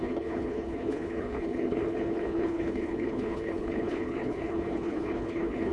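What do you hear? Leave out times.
Electric roller shutter lowering over a window: a steady motor hum with a faint, evenly repeating rattle of the rolling slats.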